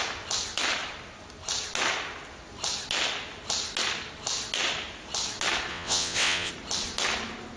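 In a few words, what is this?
airsoft gun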